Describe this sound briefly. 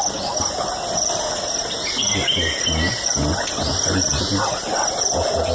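Forest insects calling: a high chirp pulsing at a steady rate over a constant high hiss, with a few short bird whistles.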